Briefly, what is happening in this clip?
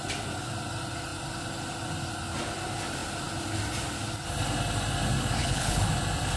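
A few sharp flaps and rustles of cloth as garments are shaken out and folded.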